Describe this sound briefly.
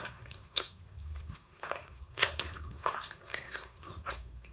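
Hands kneading and stretching a large mass of slime mixed with foam beads in a glass bowl.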